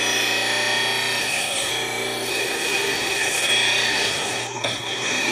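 Delta bench grinder running steadily with a bowl gouge pressed against the wheel: a constant motor hum under the continuous rasping hiss of the gouge's edge being ground.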